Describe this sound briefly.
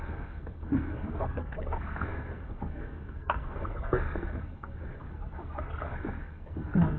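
Small ripples lapping and slapping against the hull of a drifting boat.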